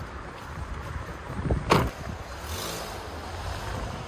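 Car door slammed shut about two seconds in, over a steady rumble of wind on the microphone; a faint low engine hum follows as the sedan pulls away.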